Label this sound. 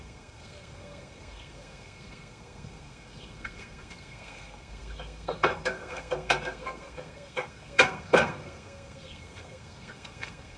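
grill utensils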